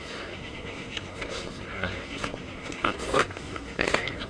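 French bulldog puppy chewing treats taken from a hand: faint, irregular little crunches and clicks, with a few louder ones past the middle.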